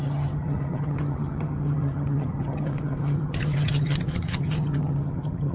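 A steady low hum runs under a rumbling background. About three and a half seconds in there is a quick run of clicks and scrapes as a fish and fishing line are handled.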